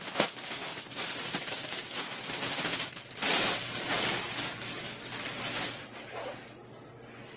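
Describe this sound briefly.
Clear plastic packaging crinkling and rustling as a grey fabric bag is pulled out of it.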